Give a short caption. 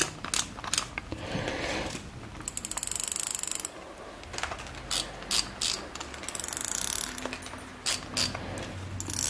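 Zebco 733 Hawg spincast reel being worked by hand, its ratcheting mechanism clicking.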